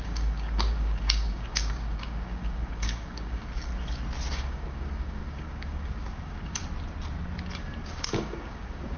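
Close-miked chewing and biting of crispy roast pork, with irregular sharp crunches and crackles, a few louder ones near the end. A steady low hum runs underneath.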